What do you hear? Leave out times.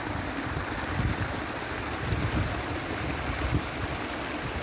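Steady rush of a small stream of water running over stones.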